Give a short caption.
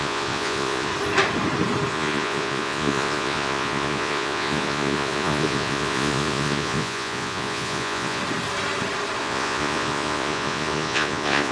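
Komatsu PC200 hydraulic excavator's diesel engine running steadily with a constant hum while the machine digs soil and debris, with a couple of short clicks.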